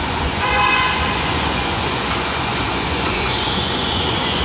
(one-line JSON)
{"title": "Mathenesserlaan, Rotterdam, Netherlands - Tram stop", "date": "2020-10-29 13:00:00", "description": "trams, cars, motorcycles.", "latitude": "51.91", "longitude": "4.46", "altitude": "3", "timezone": "Europe/Amsterdam"}